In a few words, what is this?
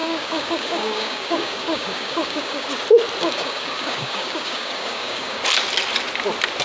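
outdoor ambience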